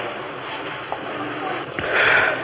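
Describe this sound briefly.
A man drinking from a cold bottle of Coke, with a few small clicks.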